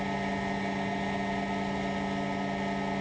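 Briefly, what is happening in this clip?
Freshly overhauled Rotax 503 two-stroke twin engine of an ultralight running at high power through the takeoff roll and climb, a steady purring drone.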